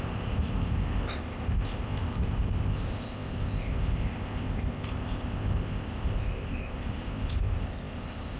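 Steady low rumble of outdoor background noise, with a few faint, short high chirps scattered through it.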